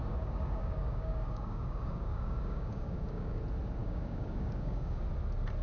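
A car driven hard at speed, heard from inside the cabin: a steady low rumble of engine, tyre and road noise with a faint engine tone above it.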